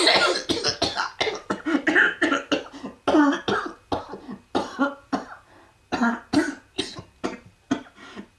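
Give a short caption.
A person coughing repeatedly and clearing their throat, the coughs coming in quick runs.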